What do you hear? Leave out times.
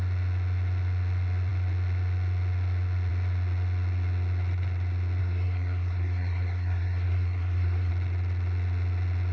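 Motorcycle riding sound picked up by a bike-mounted action camera.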